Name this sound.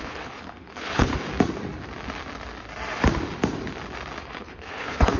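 fireworks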